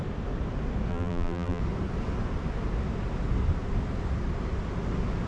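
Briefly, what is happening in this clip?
Fast river current rushing and churning against a concrete wall in a steady wash, with wind buffeting the microphone.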